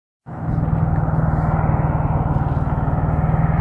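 Car engine idling steadily, heard from inside the vehicle; it comes in about half a second in.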